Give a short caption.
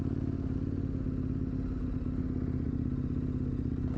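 Twin-cylinder adventure motorcycle engine running at a steady speed while riding a rough dirt forest road.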